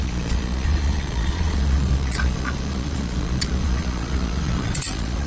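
A steel spoon clinks sharply once against a small glass bowl about four and a half seconds in, after a few lighter clicks, over a steady low hum.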